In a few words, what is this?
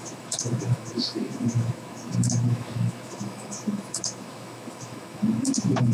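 computer mouse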